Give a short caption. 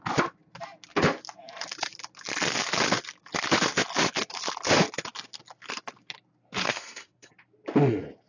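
Packaging crinkling and tearing in irregular bursts as a trading-card box is opened and its foil-wrapped pack is handled.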